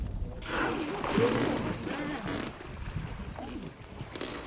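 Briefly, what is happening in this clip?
Wind buffeting the microphone and sea water moving against a small boat's hull, under faint, indistinct voices. Three louder rushes of noise come through.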